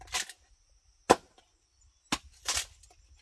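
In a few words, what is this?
chopping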